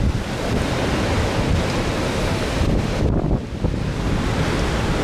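Hurricane-force wind and driving rain making a dense rushing noise, with gusts buffeting the microphone. Near the end the sound turns duller, the high hiss dropping away and leaving mostly low wind rumble on the microphone.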